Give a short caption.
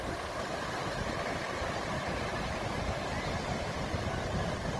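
Steady wash of surf breaking on a sandy beach, with a fluttering low rumble of wind buffeting the microphone.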